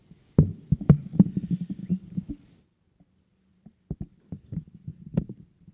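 Dull thumps and knocks close to a microphone, typical of microphone handling noise, in two irregular clusters: one starting about half a second in and one about four seconds in.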